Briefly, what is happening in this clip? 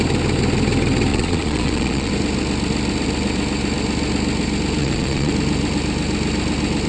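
1981 Ford 555 backhoe engine running steadily while the backhoe digs.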